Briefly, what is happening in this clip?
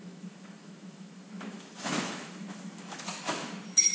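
Steel tool-chest drawers sliding open and shut, with scattered knocks and scrapes and a couple of short metallic clinks as parts are rummaged through, over a steady low hum.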